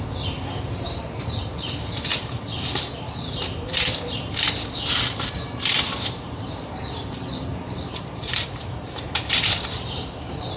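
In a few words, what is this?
BB speedloader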